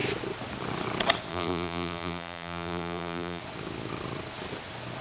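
Domestic cat purring steadily, with a couple of soft clicks about a second in.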